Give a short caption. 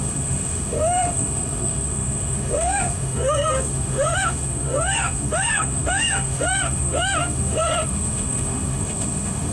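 A baby macaque crying over and over.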